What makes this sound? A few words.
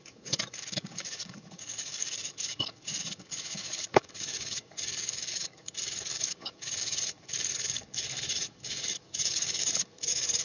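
glass scraping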